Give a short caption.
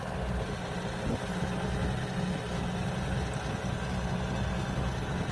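Outboard motor idling with a steady low rumble.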